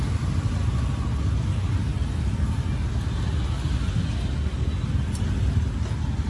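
Busy street ambience: a steady low rumble of traffic-like noise with faint voices mixed in, and one faint tick about five seconds in.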